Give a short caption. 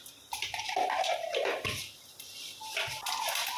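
Mustard seeds sizzling in a pan of hot oil.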